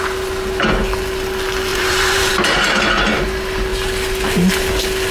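Rubber spatula stirring and scraping beaten eggs in a non-stick frying pan as the omelette sets, with a faint sizzle. A short knock about half a second in and a longer scrape near the middle. A steady hum runs underneath.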